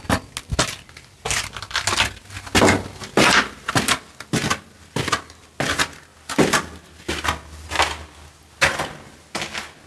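Footsteps on gritty concrete steps and floor at an unhurried walking pace, about one and a half steps a second, inside a small concrete bunker room.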